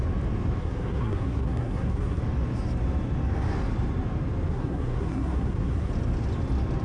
Calgary International Airport, Calgary, AB, Canada - Baggage Carousel
Black squeaky rubber against stainless steel. Baggage claim carousel #4 with no baggage on it. Zoom H4n Recorder